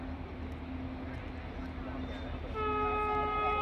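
Horn of the Vande Bharat Express sounding, starting about two-thirds of the way in as one long, steady multi-note chord over background noise.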